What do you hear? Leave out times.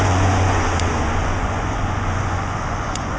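Road traffic: a car passing on the street.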